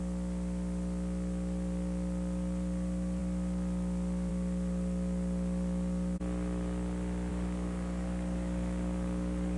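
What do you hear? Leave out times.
Steady electrical hum with several pitched overtones under a layer of hiss, with no programme sound.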